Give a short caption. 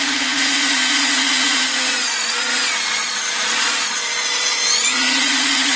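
Table saw running and cutting through an end-grain zebrawood panel, its whine dipping and recovering as the wood is fed into the blade.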